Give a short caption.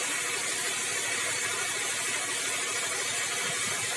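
Sawmill band saw running and ripping a bengkirai hardwood timber fed on a log carriage: a steady hiss of cutting over the machine's hum.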